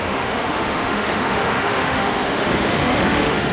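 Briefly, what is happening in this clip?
A steam locomotive approaching along the track, its running noise growing steadily louder.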